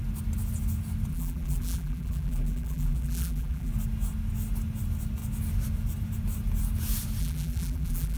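Pencil scratching on sketchbook paper: short, quick drawing strokes at irregular intervals, over a steady low hum.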